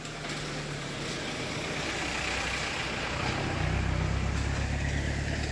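A light utility truck's engine approaching and passing close on a dirt road, a steady low hum over tyre noise, getting clearly louder about three seconds in.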